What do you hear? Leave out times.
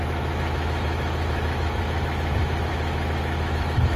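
Autocar ACX garbage truck with its Heil automated side-loader arm working, with knocks and clunks as the cart is handled.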